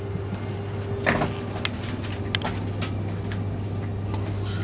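Steady low hum inside a Renfe AVE high-speed train carriage, with scattered clicks and knocks and one louder rattling clatter about a second in.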